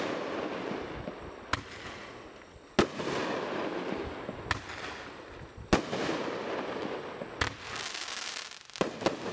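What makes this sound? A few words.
fireworks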